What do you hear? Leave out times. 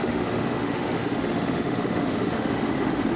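Air Force helicopter flying low overhead, its rotor beating steadily and growing slightly louder.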